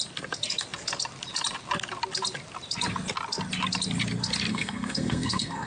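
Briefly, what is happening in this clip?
Small die-cast toy car wheels rolling and scraping over rough, gritty concrete, giving an irregular run of crunchy crackles and small clicks.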